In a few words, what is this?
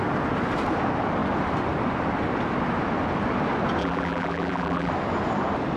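road traffic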